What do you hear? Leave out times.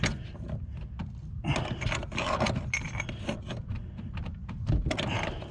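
Irregular metallic clicks, clinks and knocks of hand tools and metal parts being handled at a car's door-hinge bolts, over a steady low rumble.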